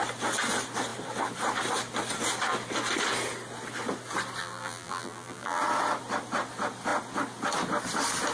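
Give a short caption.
Inkjet printer feeding out paper while a cat paws at the sheets: a string of soft, irregular clicks, scrapes and paper rustles over a faint steady hum.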